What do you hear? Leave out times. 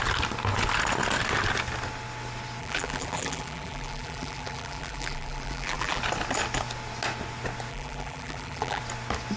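A plastic toy blister pack being pried open and handled: irregular crackles, snaps and crinkles of stiff plastic against its cardboard backing card.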